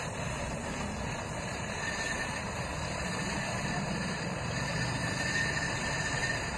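High-pressure LPG torch burning steadily with a continuous rushing hiss, its flame heating a steel-to-steel joint to red heat as a brazing rod is melted in.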